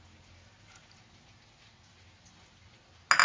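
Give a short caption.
A couple of light knocks of steel kitchenware.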